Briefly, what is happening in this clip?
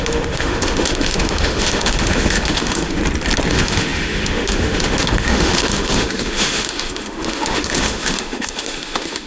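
Joyor Y6S electric scooter ridden over a rough, rooty dirt trail: a steady rumble and rattling from the wheels and frame, with a faint electric-motor whine.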